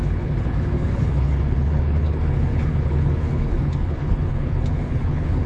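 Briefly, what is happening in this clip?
Doosan DL250 wheel loader's diesel engine running, heard from inside the cab as a steady low drone that rises and eases with the load while it pushes snow with a sectional plow.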